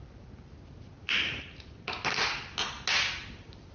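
Sharp plastic clicks, five of them in about two seconds starting a little over a second in: the hinged lids of small plastic donut-shaped toy compacts snapping shut.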